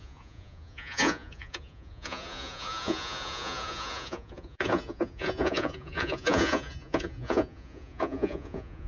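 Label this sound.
cordless drill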